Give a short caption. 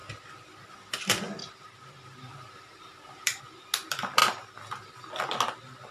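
Close handling noise of small objects in the hands.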